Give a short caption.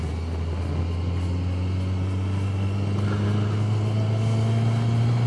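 Honda CBR1100XX Super Blackbird's inline-four engine pulling under acceleration. Its note climbs slowly in pitch and gets louder.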